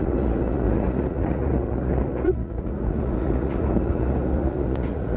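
Steady wind rush over the microphone mixed with the engine and road noise of a Honda Forza 350 scooter being ridden.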